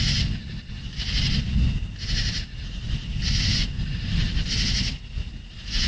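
Short high-pitched animal calls repeating about once a second, over a low rumble.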